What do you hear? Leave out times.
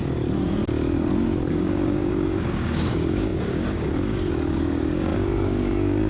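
Gas Gas EX250F dirt bike's 250cc four-stroke single-cylinder engine under racing throttle, revs rising and falling continuously.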